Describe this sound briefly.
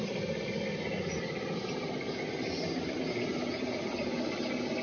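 Radio-controlled scale crawler trucks driving through shallow creek water.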